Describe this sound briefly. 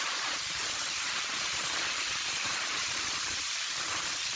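Steam car-wash wand jetting steam onto a car's wheel and tyre: a steady, unbroken hiss.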